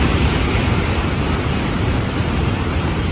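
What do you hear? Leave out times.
Tokaido Shinkansen train passing through a station at high speed without stopping.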